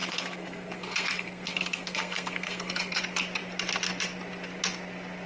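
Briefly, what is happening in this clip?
Typing on a backlit Leaven mechanical keyboard.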